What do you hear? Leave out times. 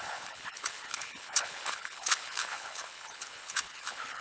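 A runner's footsteps.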